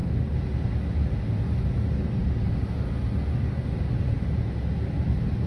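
Westinghouse Mini Sidewinder ceiling fan's shaded-pole motor spinning up slowly, giving a steady low rumble and hum. Its bearings have a real rough spot, so it only just got started on the low control setting.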